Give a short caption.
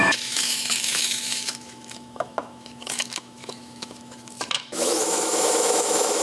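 A CNC router running.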